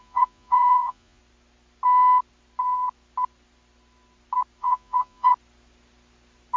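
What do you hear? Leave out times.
Morse code sent as a beeping tone: short dots and longer dashes in groups, with pauses between letters and words.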